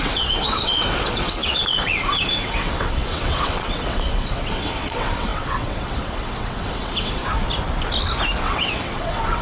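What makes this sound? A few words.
songbird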